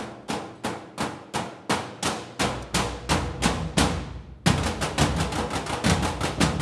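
Percussion ensemble beating galvanized metal trash cans with sticks in a steady beat, about three strikes a second. About four and a half seconds in, more players come in and the rhythm turns denser and louder.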